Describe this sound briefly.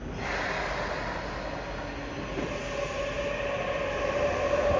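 Yokohama Municipal Subway 3000R-series train with a Mitsubishi IGBT-VVVF inverter starting to pull away from the platform.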